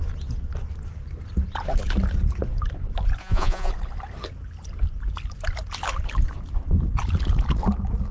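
Muddy lake water splashing and sloshing at the waterline as otters swim around, with irregular sharp splashes over a steady low rumble.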